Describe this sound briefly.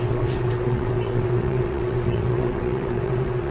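A steady machine hum with one constant tone.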